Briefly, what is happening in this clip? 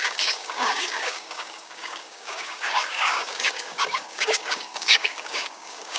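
Damp chamois being wiped across a car's wet painted door panels in short, irregular strokes.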